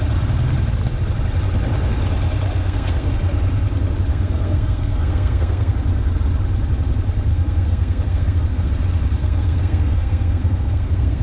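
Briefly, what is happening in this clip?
Steady low rumble of a Honda NC750X motorcycle riding slowly, engine and wind noise on an on-bike camera microphone.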